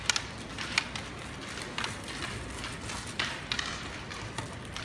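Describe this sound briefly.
Go stones clicking down on wooden boards from many games at once: irregular sharp clicks, a few louder than the rest, over the steady noise of a crowded hall.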